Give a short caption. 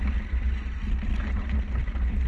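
Wind rumbling heavily on a bike-mounted camera's microphone during a fast ride down a dirt forest trail, with the bike rattling and clicking over the rough ground.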